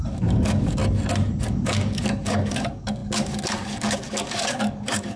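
Metal chisel scraping and prying a swiftlet nest off a wooden plank: a run of irregular scrapes and clicks, several a second, starting about half a second in.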